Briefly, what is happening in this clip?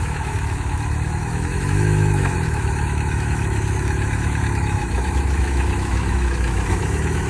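Volkswagen TDI turbo-diesel engine in a flat-fender Willys Jeep, running at low revs as it crawls over rocks.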